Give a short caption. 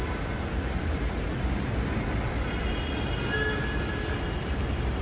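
Steady low rumble of outdoor background noise.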